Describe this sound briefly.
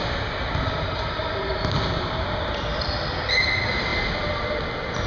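Basketballs bouncing on a hardwood gym floor and off the rim as jump shots are taken, a scatter of separate thuds throughout.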